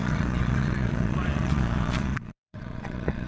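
A car engine idling steadily, broken by a brief silent gap about two-thirds of the way through.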